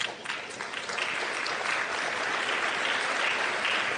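Audience applauding: a few scattered claps that swell within about a second into steady applause.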